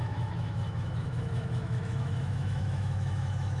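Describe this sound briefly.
Radio-controlled car driving across asphalt, its motor and tyres heard close up from the camera mounted on it. The rumble is steady.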